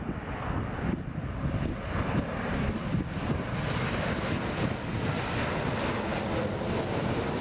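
Boeing 737 airliner on landing approach passing low overhead, its jet engine noise swelling and growing brighter as it comes over. Gusty wind buffets the microphone underneath.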